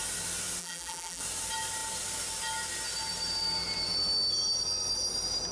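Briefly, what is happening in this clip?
MBTA commuter rail train pulling into a station and braking.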